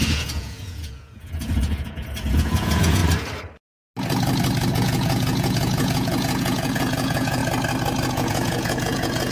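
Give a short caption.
Small-block Chevy V8 in a 1968 Chevrolet Caprice being started for the first time after its install.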